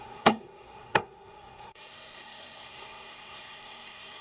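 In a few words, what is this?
clicks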